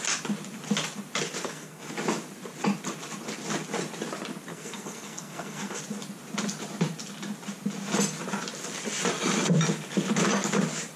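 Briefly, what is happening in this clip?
Rummaging through a wooden workbench drawer full of tools and packaged items: irregular clatter and clicks of objects being shifted and handled.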